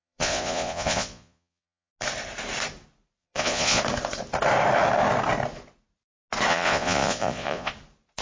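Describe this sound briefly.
A small book handled in a run of separate takes.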